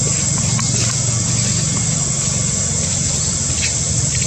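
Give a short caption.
Steady outdoor ambience: a constant high-pitched insect drone over a low steady hum.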